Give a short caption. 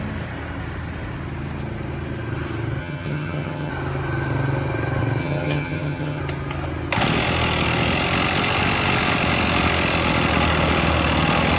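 Small two-stroke engine of an Echo 26 brush cutter idling steadily.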